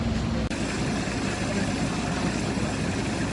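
Steady mechanical running noise of a fuel dispenser pumping diesel through the nozzle into a truck's tank, with a brief break about half a second in and a short high tone near the end.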